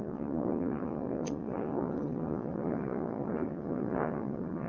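Wind rumbling and buffeting on the microphone, with one sharp click about one and a half seconds in.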